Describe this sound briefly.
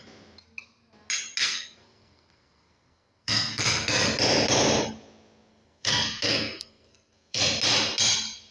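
Hammer driving a chisel into a masonry wall to make room for electrical wiring.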